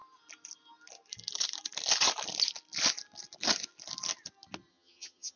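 Trading-card pack wrappers being torn open and crinkled, with cards being handled, in irregular crackly bursts.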